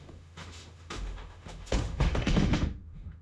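A run of close clattering knocks and rattles, loudest and thickest about one and a half to two and a half seconds in, then dying away.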